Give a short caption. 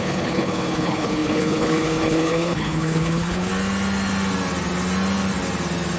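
Snowmobile engine running under way at a steady high speed, its pitch sagging and rising slightly.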